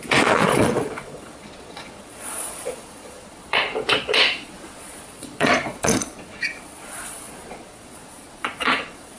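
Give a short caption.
Metal clicks and clatter from handling a reloading press with a collet bullet puller die and brass cartridge cases.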